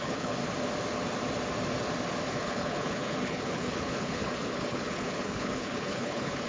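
Several Cooler Master JetFlo 120 mm case fans running at full speed, about 2000 rpm, with the desk's glass top off: a steady rush of air with a faint even hum underneath.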